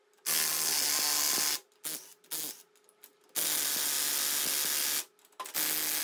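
Cordless drill spinning a socket on the oil-pan bolts of a lawnmower engine, run in steady trigger pulls of a second or so with short blips and pauses between. The bolts are held with Loctite and are hard to break loose.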